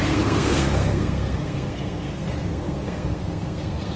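Steady low outdoor rumble with a hiss over it, loudest in the first second and then settling a little.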